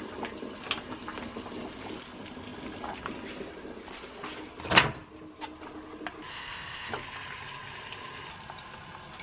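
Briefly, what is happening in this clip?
Kitchen cooking sounds.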